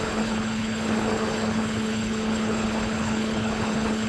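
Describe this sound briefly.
Electric motor and propeller of a Pelikan Gama 2100 RC electric motor glider, heard from a camera on the airframe.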